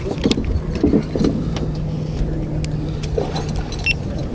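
Low steady hum of a boat motor under a low rumble, with a few sharp knocks and clatters on the fibreglass boat as a netted musky is handled in the first second and a half.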